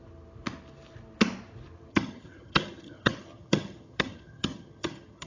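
A series of about ten sharp knocks, coming faster and getting fainter toward the end.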